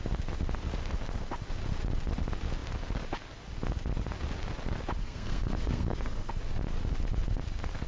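Irregular crackling clicks over a low rumble, with a denser, louder cluster of crackles about two-thirds of the way through.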